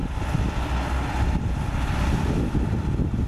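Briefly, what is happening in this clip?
CAT D5K2 XL crawler dozer's four-cylinder diesel engine running steadily under load as the dozer pushes a blade full of dirt up a slope, a continuous low drone.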